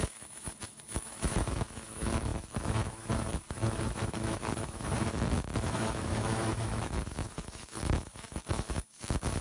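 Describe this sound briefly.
Handheld laser cleaning gun ablating dark residue off aluminum plates.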